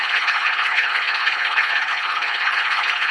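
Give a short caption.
DCC sound decoder playing a Ruston PWM diesel shunter through the model locomotive's small speaker.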